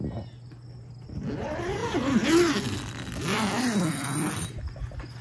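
Zipper on a fabric tent door being drawn open in two long pulls, over a steady low hum.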